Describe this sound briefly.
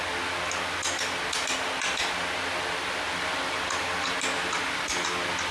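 Small plastic LEGO pieces clicking and tapping as they are handled and snapped together, heard through a laptop's speakers, with irregular light clicks over a steady low hum.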